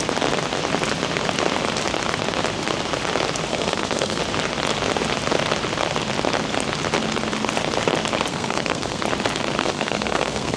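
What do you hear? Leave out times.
Heavy rain falling on a city street, with a dense scatter of close drop hits.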